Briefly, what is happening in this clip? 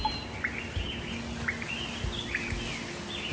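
A songbird singing: whistled phrases that slide up and down.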